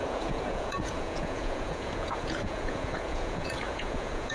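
Metal fork and spoon clinking a few times against a ceramic plate as they cut into a giant meatball in sauce, over a steady low rumble.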